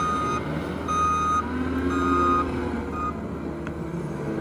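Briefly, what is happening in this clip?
John Deere 333G compact track loader's diesel engine running and revving up and down as it works the bucket.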